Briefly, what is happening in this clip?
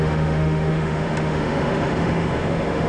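Nissan R32 Skyline's turbocharged RB20DET straight-six running at low revs through a 3-inch turbo-back exhaust as the car rolls slowly.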